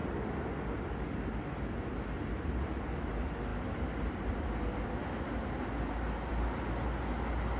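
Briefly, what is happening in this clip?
Light-rail train heard from inside the car while running at speed, likely through a tunnel: a steady loud rumble and rush of wheels on rail.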